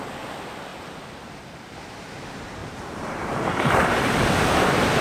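Ocean surf on a beach: a low wash of water at first, then a wave breaks about three to four seconds in and its hiss grows louder.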